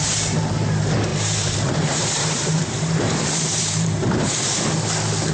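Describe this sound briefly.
Boat engine running with a steady low hum, with water rushing and splashing against the hull in recurring swishes and wind on the microphone.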